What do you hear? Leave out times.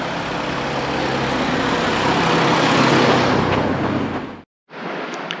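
A car's engine and tyres growing gradually louder as it draws near and passes close by.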